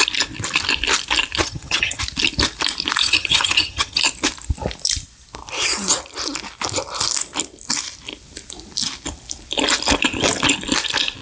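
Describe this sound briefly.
Close-miked chewing of dumplings and noodles: a steady run of wet clicks and smacks.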